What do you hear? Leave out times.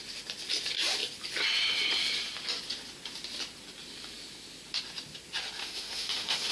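Hands handling packaging and a small plastic device.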